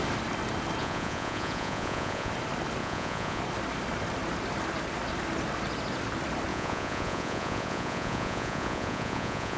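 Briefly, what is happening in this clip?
Steady rushing of swift-flowing river water.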